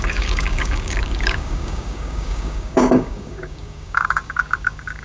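A single sharp knock about halfway through, then coffee poured from a porcelain pot into a cup, a quick rippling trickle near the end.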